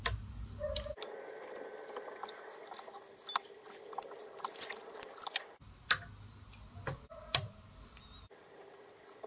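Mostly quiet, with a scatter of sharp small clicks from fine scissors snipping thread and fingers handling a tiny jig at a fly-tying vise; the loudest two clicks come a little past the middle.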